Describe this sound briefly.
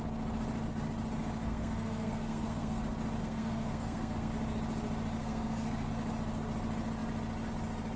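Boat engine running loud and steady under way.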